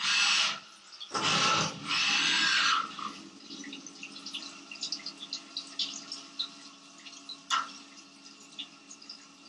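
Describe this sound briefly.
Syil X7 CNC mill's flood coolant spraying and splashing over the workpiece, with a steady hum from the running spindle and scattered spattering ticks.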